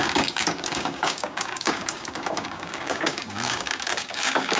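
Thin clear plastic packaging trays crackling and clicking as they are handled and toy parts are popped out of them, in quick irregular clicks.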